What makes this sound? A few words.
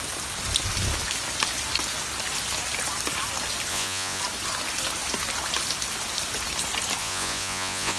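rain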